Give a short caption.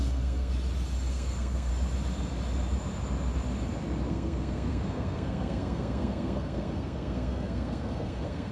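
Freight train of tank cars and covered hopper cars rolling past at steady speed.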